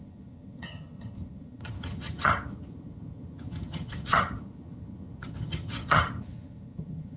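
Chef's knife slicing an onion thinly on a wooden cutting board: three sharp knocks of the blade on the board, a little under two seconds apart, each just after a few faint crisp cuts through the onion.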